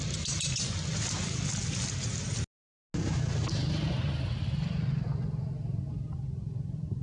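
Steady low outdoor rumble, with a few dry crackles about half a second in. The sound drops out completely for half a second about two and a half seconds in, then the rumble carries on, duller.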